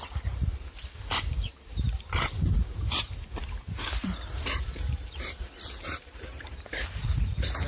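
A dog barking faintly, a series of short, irregular barks, over a steady low rumble.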